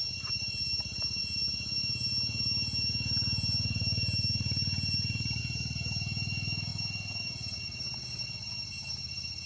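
Steady high-pitched insect drone in several tones over a low rumble that swells through the middle and then fades.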